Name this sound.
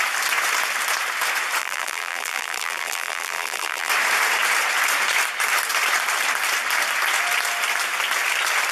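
audience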